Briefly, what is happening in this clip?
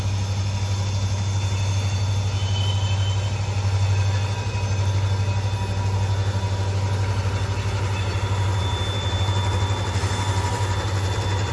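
Diesel freight locomotives crossing a railway bridge overhead, their engines a steady low drone, with the train's freight cars rolling across the bridge behind them.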